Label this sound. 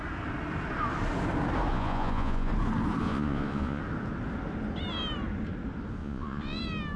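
cat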